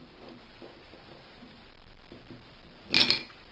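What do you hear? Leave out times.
Small metal parts and tools being handled on a bench while the float pivot pin is taken out of a carburettor.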